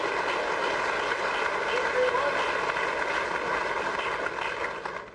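Tournament audience applauding in the snooker arena, a dense steady clatter that dies away about five seconds in.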